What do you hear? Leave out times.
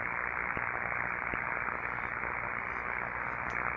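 Corona discharge on overhead power lines, made audible by an SDT 270 ultrasound detector with a parabolic dish: a steady hiss with a few faint crackles.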